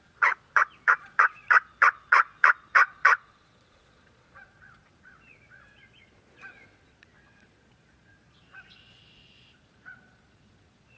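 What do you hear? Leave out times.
Turkey calling.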